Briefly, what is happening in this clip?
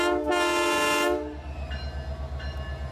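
Diesel locomotive passing close by, its engine running with a steady low throb.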